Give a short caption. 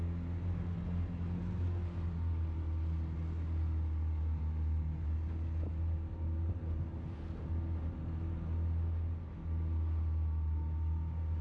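A small aluminium boat's outboard motor running at a steady speed.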